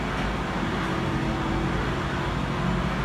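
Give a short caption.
Ventilation machinery running.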